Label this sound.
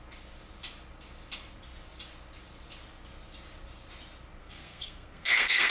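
spray can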